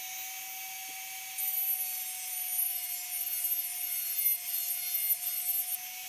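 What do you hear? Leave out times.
A few faint knocks and clicks of handling.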